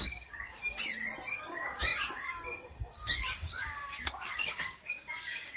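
White-rumped shama calling: a series of sharp, high chirps about once a second, with short squeaky warbling notes between them.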